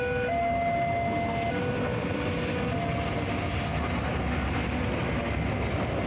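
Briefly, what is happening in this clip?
GE-built CC 203 diesel-electric locomotive passing close by with a train of passenger coaches: steady engine rumble and wheels clattering over the rails.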